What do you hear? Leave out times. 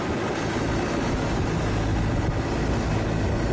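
Thai longtail boat's engine running loud and steady under way.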